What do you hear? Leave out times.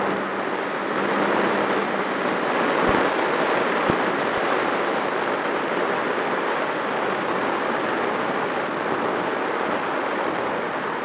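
Steady rush of wind and propeller noise from a Skua fixed-wing FPV plane in flight, picked up by a camera mounted on its wing.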